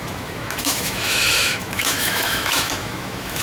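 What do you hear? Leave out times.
Trading cards being set down and slid about on a cloth playmat: a few separate light clicks and a short rustle.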